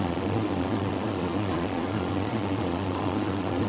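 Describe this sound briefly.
A steady mechanical hum with a low, even drone, unchanging throughout.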